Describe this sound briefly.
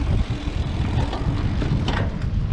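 Wind buffeting the microphone and tyres rumbling over a dirt trail on a moving mountain bike.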